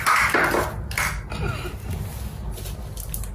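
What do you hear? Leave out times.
Purple slime mixed with glitter and sand being kneaded and stretched by hand.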